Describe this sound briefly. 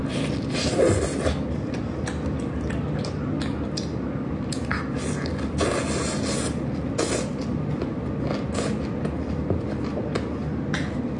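Close-up eating sounds of braised chicken legs being pulled apart and chewed: wet mouth sounds with scattered short crackles and smacks. A steady background noise runs underneath.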